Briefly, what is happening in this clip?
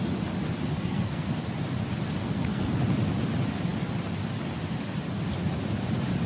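A steady low rushing noise runs throughout.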